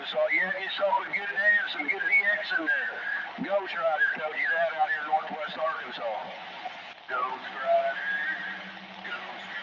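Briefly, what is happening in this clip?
AM CB radio traffic coming through a Ranger 2995DX base station's speaker.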